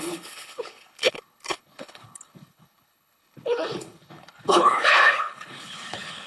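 Basset hound puppy barking in play, in short bursts: a burst at the start, a quiet pause, then louder barks about four to five seconds in.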